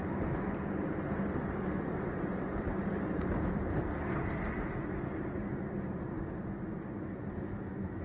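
Steady road and engine noise of a moving car on a snowy highway, heard from inside the cabin.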